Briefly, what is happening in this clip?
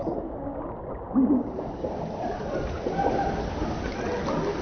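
River water splashing and gurgling over a steady rush of flowing water.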